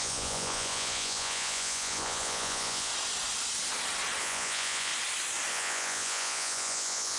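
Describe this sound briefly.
A narrow-gauge steam locomotive venting steam.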